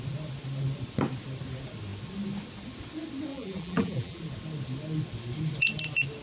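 Two sharp clicks of a GoPro Hero3+ Black's power/mode button being pressed, then near the end three quick high beeps as the camera powers on.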